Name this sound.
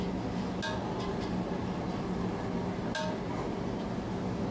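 spoon and pot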